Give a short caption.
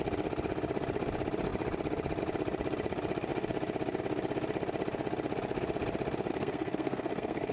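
A boat's engine running steadily and loudly, with an unchanging level throughout.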